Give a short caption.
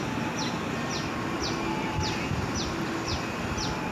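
Outdoor ambience.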